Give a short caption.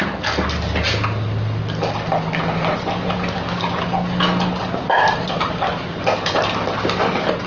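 Australian Kelpie eating from a glass bowl: irregular wet smacks and chewing clicks.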